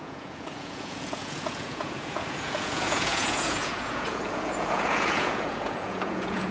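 Road traffic: vehicles driving past, the noise building to its loudest a little after the middle as a pickup truck and then a car pass close by. A steady low engine hum comes in near the end.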